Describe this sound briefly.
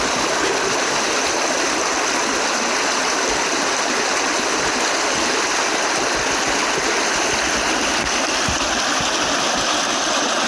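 A small woodland brook running steadily over rocks, a continuous even sound of flowing water.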